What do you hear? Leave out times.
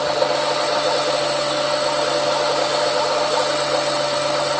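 Small electric oil-extractor pump motor running steadily with a constant hum and whir as it sucks the old engine oil out of the generator's crankcase through a tube.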